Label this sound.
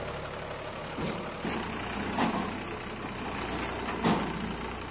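tractor engine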